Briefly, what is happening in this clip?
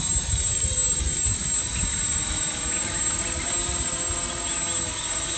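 Small quadcopter's electric motors and propellers whining as it lifts off and climbs.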